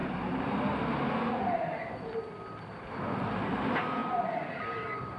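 Heavy machinery working with a loud rumble and metallic squealing that bends in pitch, in two loud stretches with a steady high whine in the second.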